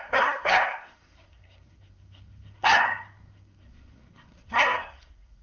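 Pembroke Welsh corgi barking: a quick run of three barks, then two single barks about two seconds apart.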